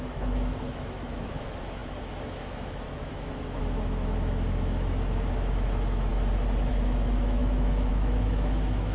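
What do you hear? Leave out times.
Inside a SOR NB12 city bus under way: its Iveco Tector diesel engine and ZF automatic gearbox running with a steady low drone and a faint whine.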